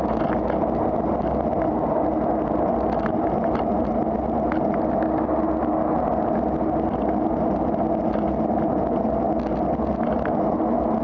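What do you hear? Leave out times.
Steady wind and road noise on a camera riding on a moving bicycle, with motor traffic on the road alongside and occasional short rattling clicks from bumps in the road surface.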